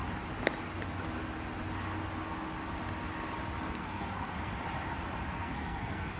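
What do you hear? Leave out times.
Steady hiss of rain with wind noise on the microphone, under a faint low steady hum from a passing oil products tanker.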